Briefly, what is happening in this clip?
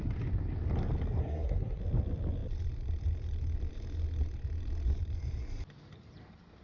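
Wind buffeting the microphone of a handlebar-mounted camera as a Rockrider mountain bike is ridden along a dirt path, with tyre rumble and scattered knocks from bumps.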